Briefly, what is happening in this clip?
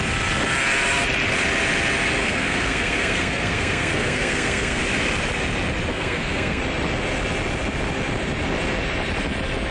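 Riding on a 50cc motorcycle, with wind buffeting the microphone.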